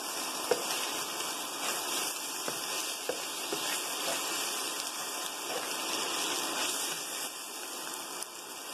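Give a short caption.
Sliced mushrooms and flour frying in butter in a nonstick pan, a steady sizzle as the flour is stirred in and toasted into a roux.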